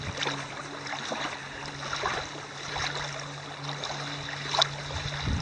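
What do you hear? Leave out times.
Small waves washing over and around a microphone held at the surface of shallow water.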